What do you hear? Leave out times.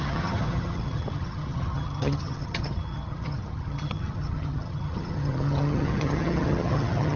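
Street sounds during a walk: a car drives past, over a steady low rumble and scattered small clicks.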